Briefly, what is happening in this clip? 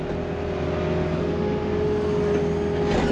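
Takeuchi TB260 mini excavator's diesel engine running steadily as it digs, with the bucket scraping and rocks clattering and knocking as rocky soil is scooped and dumped.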